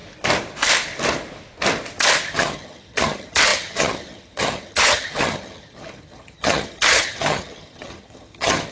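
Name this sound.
group exercise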